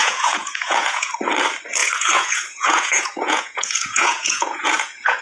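Matcha-powdered ice chunks being bitten and chewed: a dense, irregular run of crisp crunches, several a second.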